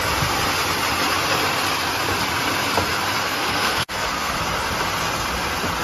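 Heavy downpour on a road: a loud, dense, steady rush of rain. It breaks off for an instant about three and a half seconds in, then continues.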